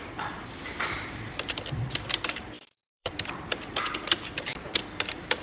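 Computer keyboard typing: irregular key clicks over a steady background hiss, with a dull knock about one and a half seconds in. The sound cuts out completely for a moment about halfway through.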